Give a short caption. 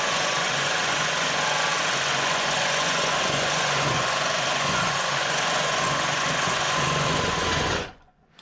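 Cordless reciprocating saw cutting a slot into a tractor pedal bush to free it from the pedal.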